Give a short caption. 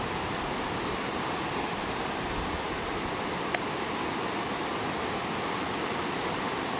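Whitewater river rapids rushing steadily, a continuous even wash of water noise.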